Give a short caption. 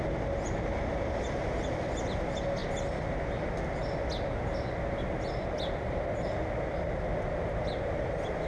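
Wild songbirds giving short, high chirps scattered throughout, over a steady low rumble.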